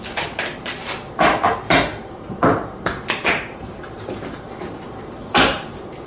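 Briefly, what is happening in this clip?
Tarot cards being handled and a card drawn and laid down: a string of about seven irregular soft slaps and taps.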